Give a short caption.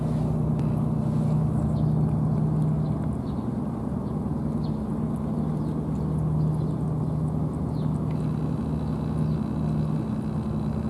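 A motor running steadily with a low, even hum, and faint clicks of cats chewing and eating from plastic trays.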